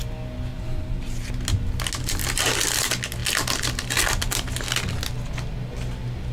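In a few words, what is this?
card pack wrapper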